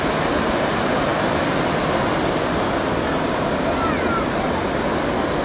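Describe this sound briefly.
Heavy ocean surf breaking, a steady unbroken wash of crashing waves and rushing whitewater.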